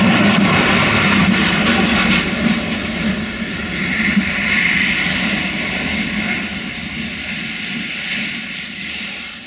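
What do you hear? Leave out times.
Container freight wagons rolling past close by, steel wheels running on the rails in a steady loud rumble.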